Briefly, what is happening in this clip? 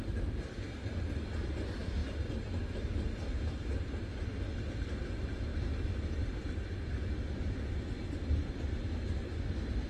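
A long freight train of enclosed double-deck car-transporter wagons rolling steadily past on the rails, a continuous low rumble of wheels on track.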